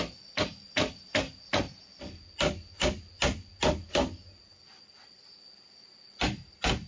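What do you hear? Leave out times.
Hammer driving nails into wooden planks and beams.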